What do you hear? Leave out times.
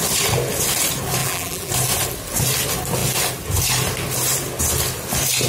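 Hand tossing raw cauliflower florets coated with dry masala and flours in a stainless steel bowl.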